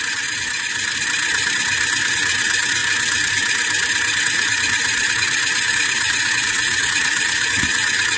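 Small N20 geared DC motor whirring steadily as it spins the compass magnet motor's rotor through a universal coupling at high speed, a high-pitched whir that grows slightly louder about a second in.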